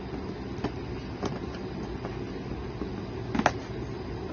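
A cardboard shipping box being handled and opened: a few sharp clicks and crinkles, the loudest pair about three and a half seconds in, over a steady low rumble.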